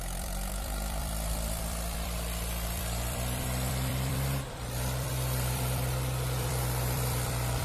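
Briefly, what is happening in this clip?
Mahindra 575 DI tractor's four-cylinder diesel engine working under load as it hauls a fully loaded sand trolley, its pitch rising and falling with the throttle.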